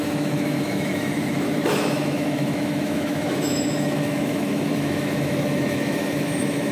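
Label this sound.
cutting machine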